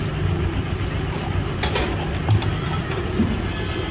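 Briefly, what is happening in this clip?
Cooking-utensil clatter over a steady low rumble of street traffic.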